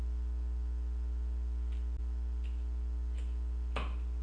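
Steady low electrical hum throughout, with a few short knife taps as a carrot is cut on a wooden chopping board, the clearest about four seconds in.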